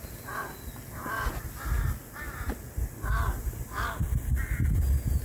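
A crow cawing over and over, about seven caws in an even string roughly two-thirds of a second apart, with low rumbling and knocks underneath.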